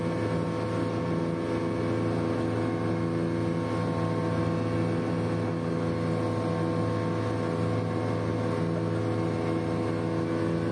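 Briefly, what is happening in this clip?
Motor of a small wooden fishing boat running steadily at cruising speed, with the rush of the hull through the water.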